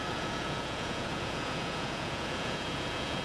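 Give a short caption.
Helicopter in steady cruise heard from inside the cabin: a constant drone of engine and rotor with steady high-pitched whine tones over it.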